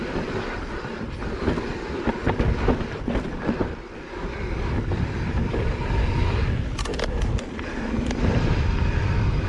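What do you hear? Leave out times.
Mountain bike rolling fast down a dirt trail: steady rolling noise and rattle of the bike over rough ground under a low rumble that swells and dips, with a few sharp clicks and knocks.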